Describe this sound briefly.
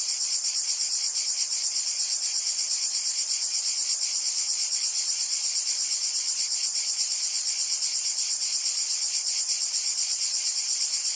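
Steady, high-pitched insect chirring, a fast unbroken trill of crickets.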